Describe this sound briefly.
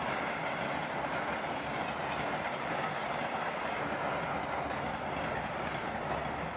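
A long freight train of high-sided hopper wagons passing close at speed, the wheels clattering and rushing steadily on the rails.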